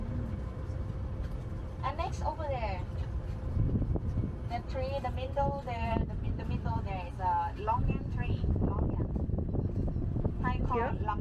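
Low, steady rumble of an open-sided tour tram riding along a farm road, with voices talking now and then over it.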